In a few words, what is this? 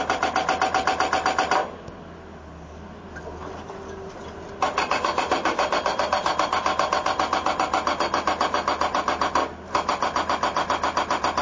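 hydraulic breaker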